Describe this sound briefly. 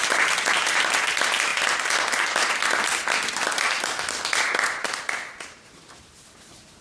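Audience applauding.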